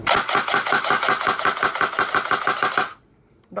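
A G&G ARP 556 2.0 airsoft electric rifle, fitted with an ETU and a speed trigger, fires a rapid string of about twenty shots at roughly seven a second. The string stops abruptly about three seconds in.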